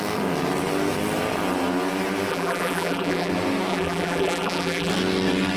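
Several Yamaha Y15ZR 150cc single-cylinder four-stroke underbone race bikes running hard together as a group, their engine notes overlapping and dipping and rising in pitch as they go through the corners.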